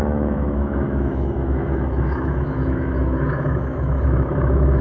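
Radial engines of North American T-6 Texan aerobatic planes droning past overhead in formation, a steady low rumble that grows a little louder near the end.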